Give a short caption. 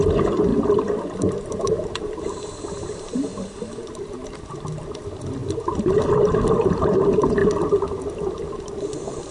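Scuba diver breathing through a regulator underwater: a short hiss on each inhale.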